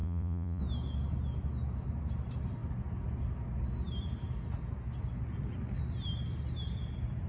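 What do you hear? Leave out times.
Birds chirping: many short, high, falling chirps, a little apart, over a steady low rumble.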